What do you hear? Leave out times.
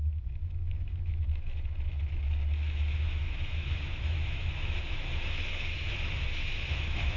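Wind buffeting and road noise of a Hyundai Accent on the move, picked up by a GoPro Hero 4 suction-cupped to the outside of the car: a steady low rumble throughout.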